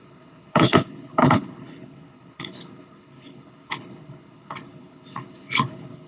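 Irregular sharp clicks and knocks. Two loud ones come about half a second in and just under one and a half seconds in, with fainter ticks spaced out after them.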